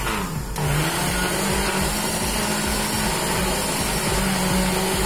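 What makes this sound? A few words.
blender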